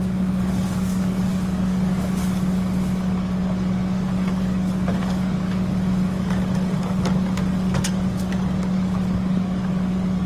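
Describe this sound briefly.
Mack LE garbage truck's diesel engine idling with a steady drone. A few sharp knocks and clatters sound over it as carts of yard waste are tipped into the E-Z Pack rear-loader hopper.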